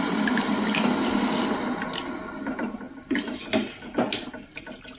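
Water at a rolling boil in a large pot, a steady bubbling that fades away over the first half. A few sharp clicks and taps follow.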